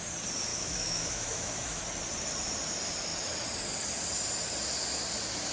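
Heavy tropical-storm rain pouring down and floodwater rushing over a flooded pavement, a steady, even rush of noise.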